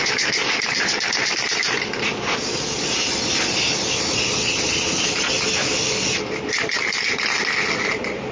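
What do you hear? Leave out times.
Paint spraying onto a chest freezer's metal top.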